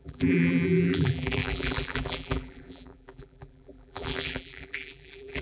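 Pages of a paper booklet being turned and handled, with crisp rustling, crinkling and sharp page flicks. About half a second in there is a short hum from a man's voice, which is the loudest sound.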